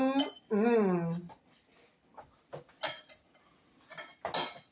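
A voice draws out long sung-like notes for the first second and a half. After that, cutlery and plates clink lightly a handful of times as food is served.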